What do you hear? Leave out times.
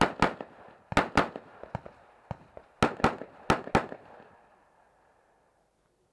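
A shot timer gives one short start beep.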